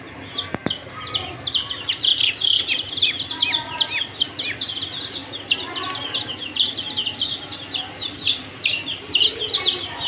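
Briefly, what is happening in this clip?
A group of baby chicks peeping without a break, many short high cheeps that drop in pitch and overlap each other.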